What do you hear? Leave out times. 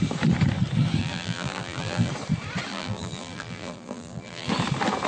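Irregular crunching and pattering of snow under movement.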